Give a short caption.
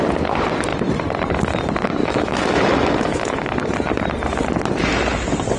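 Fireworks display: many aerial shells bursting at once, in a dense, continuous crackle of rapid pops.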